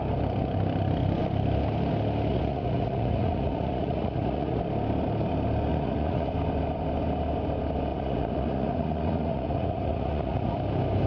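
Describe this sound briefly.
ATV engine running steadily as the quad rides along a rough dirt trail, heard close on the machine's own camera, with continuous rumble and no break.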